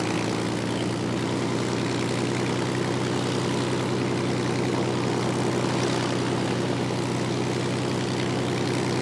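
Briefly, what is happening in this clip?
Supermarine Spitfire Mk IX's Rolls-Royce Merlin V12 running steadily on the ground after start-up, propeller turning.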